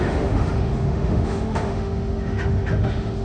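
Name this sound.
train door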